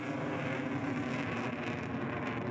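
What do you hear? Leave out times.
Loud, steady jet-engine noise from a fighter jet flying aerobatic manoeuvres.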